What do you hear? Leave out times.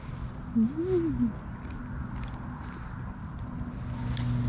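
Chewing on a freshly baked scone with a crispy bottom, with small crunchy clicks.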